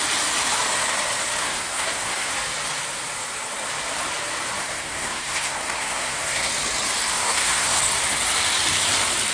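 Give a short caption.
Model railway trains running on the layout: the small electric locomotive motors whir and the wheels run on the rails, in a steady noisy hum that swells and fades a few times as trains pass.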